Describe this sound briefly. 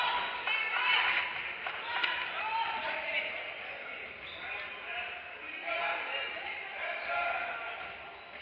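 Basketball bouncing on a hardwood gym floor with voices of players and spectators echoing in a large gym.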